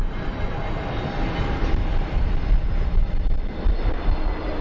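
Airbus A321-251NX (A321neo) on final approach with its gear down, its CFM LEAP-1A turbofans running as a loud, steady jet rumble with faint steady whining tones over it.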